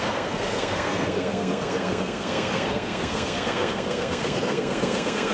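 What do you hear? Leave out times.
Double-stack container train of well cars rolling past: a steady rumble of steel wheels on the rails with repeated clicking over rail joints.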